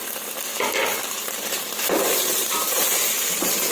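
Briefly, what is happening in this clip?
Chunks of meat and sliced onion sizzling as they fry in their own rendered fat in an enamel pot, the cooking juices having boiled off. A plastic spoon stirs and scrapes the pieces, with sharp knocks against the pot now and then.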